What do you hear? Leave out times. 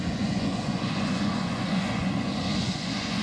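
New Holland CR7.90 combine harvester cutting wheat: the steady, loud drone of its engine and threshing machinery running under load.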